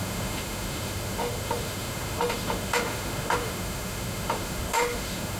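Irregular light clicks and taps, about a dozen spread unevenly, the loudest about two and a half and four and a half seconds in. They come from a small hand tool working at the bias setting on a power amplifier's board inside its metal chassis. A faint steady hum runs underneath.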